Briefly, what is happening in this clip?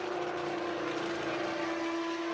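1989 Ferrari 640 Formula 1 car's V12 engine at full throttle.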